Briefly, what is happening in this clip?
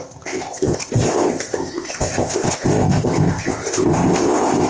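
Continuous irregular splashing of pool water as a child kicks and paddles through it.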